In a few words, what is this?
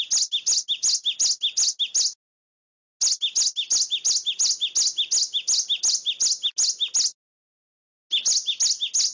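cinereous tit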